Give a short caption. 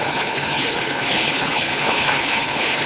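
Kitchen faucet running in a steady stream over a boiled deer skull in a stainless sink, water flushing out the mashed brain matter.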